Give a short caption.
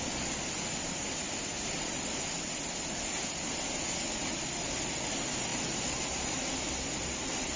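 Davis Falls in monsoon flood: a heavy torrent of water plunging into a rock gorge, giving a steady, unbroken rushing.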